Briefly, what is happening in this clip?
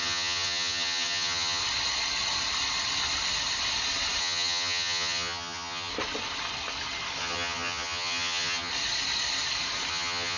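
Small electric motors and plastic gear trains of a motorised LEGO Technic 8043 excavator whirring steadily as it slews and drives its boom and arm actuators.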